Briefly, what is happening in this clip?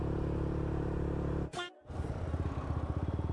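Motorcycle engine running steadily while riding.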